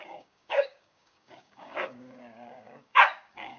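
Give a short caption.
Smooth collie puppies play-growling and barking as they wrestle.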